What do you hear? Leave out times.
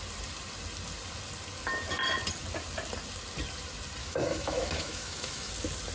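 Prawns sizzling steadily in hot oil in a nonstick kadai.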